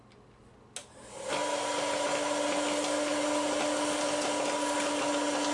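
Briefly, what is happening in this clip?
Dash FreshPop hot-air popcorn maker running: its fan blows steadily with a steady hum.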